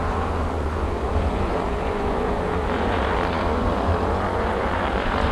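Distant jet airliner engines: a steady hum and rumble with a faint whine, growing a little louder about halfway through.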